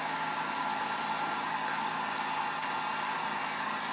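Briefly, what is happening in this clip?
Handheld electric heat gun blowing steadily as it heats vinyl wrap film on a wheel to soften it so it conforms.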